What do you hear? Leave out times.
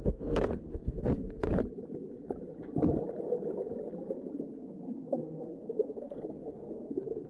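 Heard under water.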